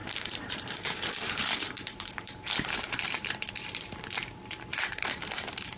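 Foil trading-card booster pack crinkling as it is handled and torn open by hand: a quick, irregular run of crackles.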